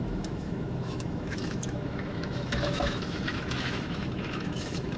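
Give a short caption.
Steady low hum inside a car cabin.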